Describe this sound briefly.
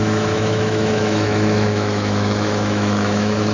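Long-tail boat's engine running steadily at cruising speed, a constant hum with a steady hiss over it.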